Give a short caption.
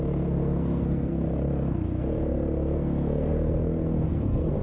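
Yamaha WR250F dirt bike's single-cylinder four-stroke engine running while being ridden, its pitch rising and falling over and over with throttle and gear changes.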